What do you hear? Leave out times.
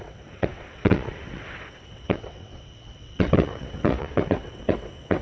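Fireworks display: aerial shells bursting with sharp bangs at irregular intervals, often several in quick succession.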